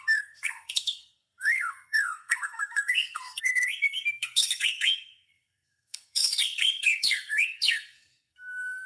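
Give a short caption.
White-rumped shama (murai batu) singing loud, varied phrases of whistles and rapid chattering notes, packed with mimicked calls.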